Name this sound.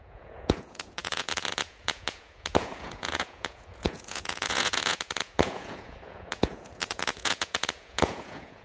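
fireworks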